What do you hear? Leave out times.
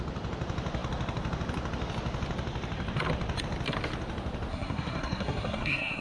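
Steady wind rumble on the microphone, with scattered sharp clicks and knocks as a caught fish and fishing tackle are handled on a plastic kayak.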